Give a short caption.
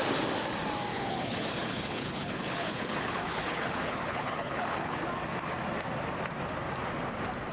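Red Arrows' BAE Hawk T1 jets, nine in formation, passing over.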